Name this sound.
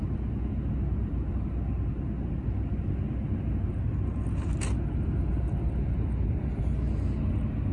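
freight train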